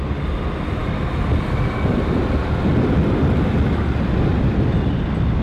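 Diesel engine of a John Deere 644G wheel loader running steadily as the machine drives across the dirt carrying a full bucket of sand, a continuous low engine noise that grows a little louder mid-way.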